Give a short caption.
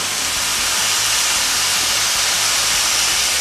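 Sliced mushrooms and red onion sizzling in a hot nonstick frying pan, stirred with a silicone spatula.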